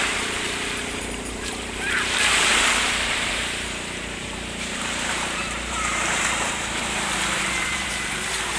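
Small waves washing in over shallow water at the shoreline. The surf swells and fades about every three to four seconds, with a faint steady low hum underneath.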